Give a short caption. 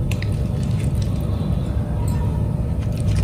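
A spoon scooping aloo chaat into a thin disposable plastic bowl: scattered clicks and scrapes of spoon and food on the plastic.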